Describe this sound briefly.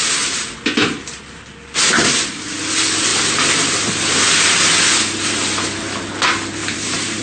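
Plastic shopping bag rustling and crinkling as groceries are pulled out of it, with a few sharp knocks of items being set down on the table.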